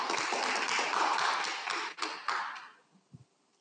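Applause from a small audience: many overlapping hand claps, dying away about two and a half seconds in.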